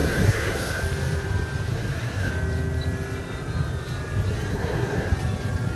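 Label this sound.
RC plane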